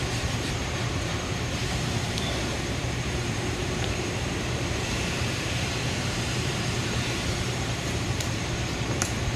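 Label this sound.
rifle drill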